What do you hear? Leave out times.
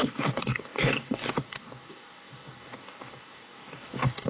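Rustling and irregular knocks of handling.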